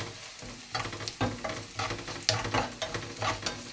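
Wooden spatula stirring and scraping onions, curry leaves and green chillies frying in oil in a non-stick pan, with a steady sizzle and irregular scrapes a few times a second. The onions are being fried until they brown.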